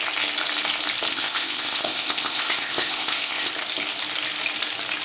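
Chicken skin frying in a pan of hot oil: a steady sizzle with many small crackling pops.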